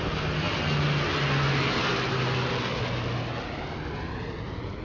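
Jet airliner passing near the airport, its engines making a loud, steady rushing noise with a low hum that drops slightly in pitch, peaking early and then slowly fading.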